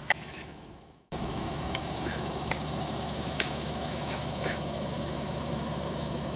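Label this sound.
insects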